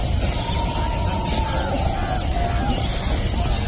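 Outdoor ambience: a steady low rumble with a few faint distant calls in the first couple of seconds.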